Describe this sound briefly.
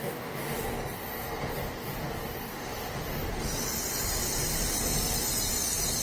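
A train running past at a station platform, its wheels giving a faint regular ticking over the rail joints.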